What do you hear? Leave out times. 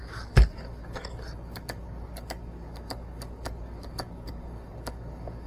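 Light clicks and taps of a crashed FPV drone being handled.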